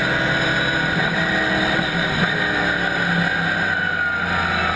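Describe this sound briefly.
Chevrolet Camaro Cup race car's ZZ4 small-block V8 running at fairly steady revs, heard from inside the stripped cabin.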